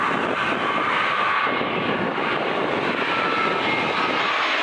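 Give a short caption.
Airbus A321-200 jet airliner on final approach, flying low directly overhead.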